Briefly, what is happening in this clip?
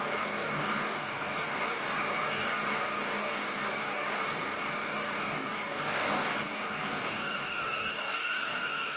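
A Bombardier R179 subway train pulling out and running past: its motors whine in steady tones that step up in pitch as it gathers speed.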